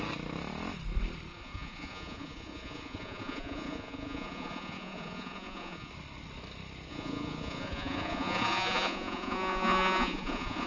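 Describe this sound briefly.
Off-road dirt bike engine running and revving up and down as it climbs a rough trail, its pitch rising and falling with the throttle.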